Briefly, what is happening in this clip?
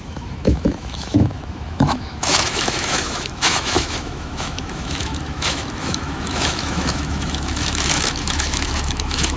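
Tissue paper rustling and crinkling in a cardboard shoebox as a pair of suede hiking boots is unpacked and handled, with scattered knocks and bumps from the box and boots.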